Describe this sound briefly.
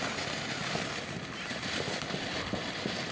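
Dominator Bunker Buster 7-shot hybrid firework cake going off.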